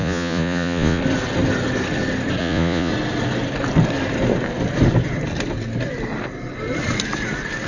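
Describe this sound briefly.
1/10-scale RGT EX86190 LC76 RC crawler's 550 motor and gearbox whining as it drives, the pitch rising and falling with the throttle.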